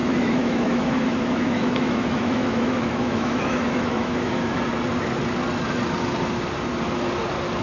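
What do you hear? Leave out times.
Ride-on miniature live-steam locomotive running along a small-gauge track.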